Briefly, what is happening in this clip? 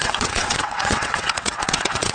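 A drywall knife scraping joint compound along a ceiling edge and against the mud pan.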